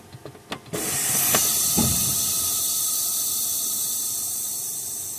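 A few light clicks as a dash air-brake valve knob is pushed in, then, about a second in, a loud hiss of compressed air that slowly fades: the semi truck's air brakes releasing.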